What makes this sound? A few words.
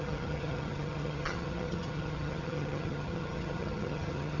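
room tone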